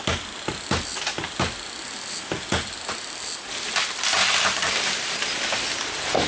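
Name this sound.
wood chopping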